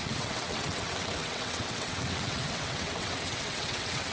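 Steady heavy rain falling on a wet asphalt street and lawn: an even hiss with fine scattered drop patter.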